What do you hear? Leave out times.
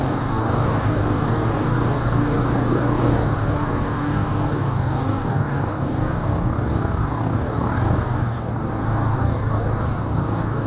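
Quad (ATV) engine running steadily on a trail ride, holding an even speed, over a constant rushing noise.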